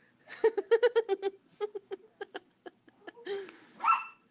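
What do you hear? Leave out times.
Yorkshire terrier barking.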